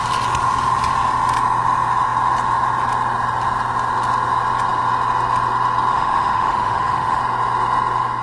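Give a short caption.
HO scale model train running on its track, heard close up from a camera riding on it: a steady electric-motor whine that drifts slightly in pitch, over fine clicking and rattling of wheels on the rails.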